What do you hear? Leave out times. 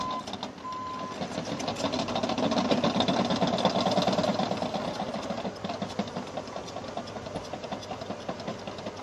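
Caterpillar D6N LGP bulldozer's diesel engine running, with the fast, steady clatter of its steel tracks.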